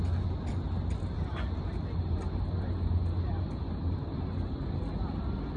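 Steady outdoor city ambience: a constant low rumble of traffic with faint voices of people around.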